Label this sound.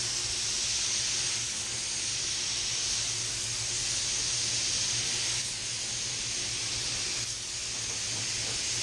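spray gun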